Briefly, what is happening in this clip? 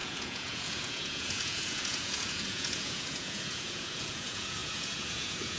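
N-gauge model of a Keihan 1000-series train running on model track as it pulls away from the station.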